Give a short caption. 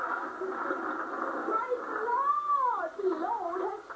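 Indistinct voices from a VHS home video heard through a television speaker, thin and muffled.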